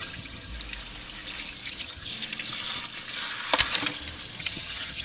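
Kitchen tap running into a sink, the stream splashing over a crab as it is rinsed and picked clean by hand. One sharp click sounds about two-thirds of the way through.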